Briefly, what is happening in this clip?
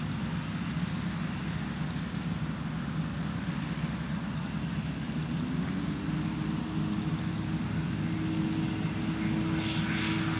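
Sky Pup ultralight's single-cylinder two-stroke engine and propeller running at takeoff power.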